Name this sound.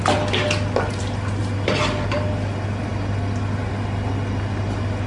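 pot stirring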